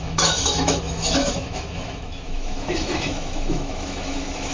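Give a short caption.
Stainless steel cookware clinking and scraping as the lid comes off an idli steamer pot.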